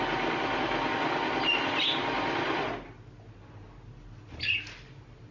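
Electric sewing machine running steadily for about three seconds, then stopping. A budgie gives two sharp calls over the machine and one more call in the quiet afterwards; the budgie dislikes the machine's loud sound.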